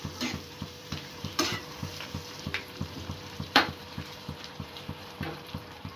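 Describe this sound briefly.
Steel spoon stirring chopped tomatoes and onions in a frying pan: a quick run of soft scraping strokes with a few sharp knocks against the pan, over a faint sizzle from the cooking mixture.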